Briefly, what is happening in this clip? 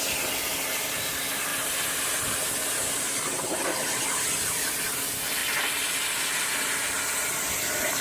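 CNC plasma torch cutting steel plate, a steady, loud hiss of the arc and its air jet, with a steady hum underneath.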